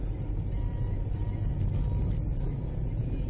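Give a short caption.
Steady low rumble of a moving car's engine and tyres.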